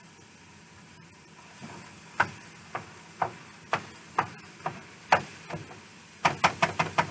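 A cooking utensil knocking against a nonstick skillet while stirring and breaking up browning ground beef, about a tap every half second from two seconds in, then a quick run of about six taps near the end, over the low hiss of the meat frying.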